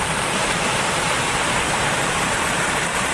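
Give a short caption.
Shallow stream water rushing and splashing over rocks in a small cascade, a steady, unbroken noise.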